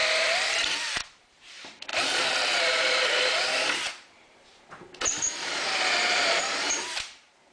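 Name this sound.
cordless drill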